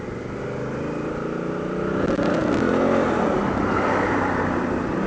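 Honda Africa Twin CRF1000L's 998 cc parallel-twin engine accelerating under way, its note rising, dipping once about halfway and climbing again.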